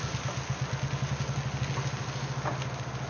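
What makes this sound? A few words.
engine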